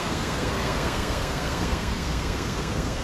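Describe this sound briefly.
Steady rush of the Düden river's water pouring through a stone-lined channel around stepping stones.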